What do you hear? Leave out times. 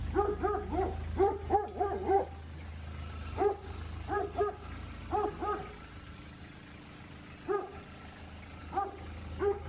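A dog barking repeatedly in clusters.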